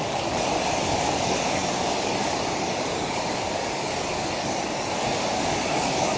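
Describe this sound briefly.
Gulf of Mexico surf breaking on a sandy beach, heard as a steady, unbroken wash of noise.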